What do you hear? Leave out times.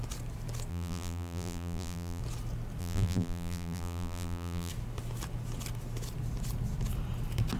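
A stack of baseball trading cards being handled and flipped through by hand: a run of soft clicks and rustles as each card slides off the stack.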